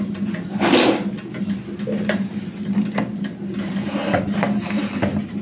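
A steady low hum, with scattered soft clicks and a short rustle about half a second in.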